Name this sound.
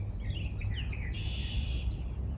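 bird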